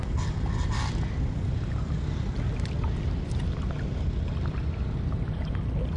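Steady low rumble of wind on the microphone and water moving around a float tube, with a short splash right at the start as a small released fish hits the water, and a few faint clicks.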